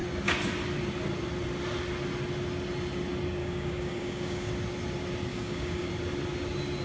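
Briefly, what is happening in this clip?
CNC router machinery running with a steady hum and a single held tone.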